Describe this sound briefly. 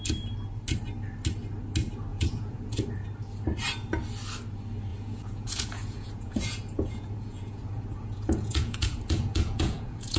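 Chinese cleaver chopping scallion greens on a wooden chopping block.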